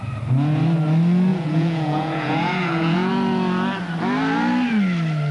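Opel Manta 400 rally car's engine revving hard, its pitch climbing and falling over and over as the driver lifts and changes gear, with sharp drops about half a second in, near four seconds and again near the end.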